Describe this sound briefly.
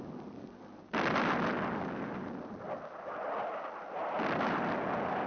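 Battle explosions.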